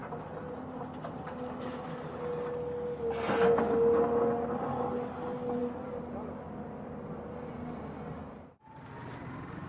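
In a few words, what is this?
excavator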